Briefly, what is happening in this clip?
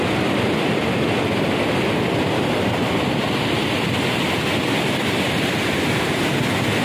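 Muddy mountain river in monsoon flood, its water rushing steadily over rocks and boulders.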